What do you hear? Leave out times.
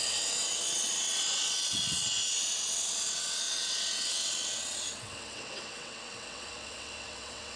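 Ettrich SBR900 reel grinder relief-grinding the blades of a reel mower's cutting cylinder. A steady motor hum runs throughout.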